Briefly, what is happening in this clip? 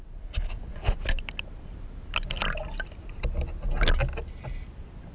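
Underwater sound picked up by a submerged camera: scattered sharp clicks and knocks, a few in quick clusters, over a low rumble of moving water.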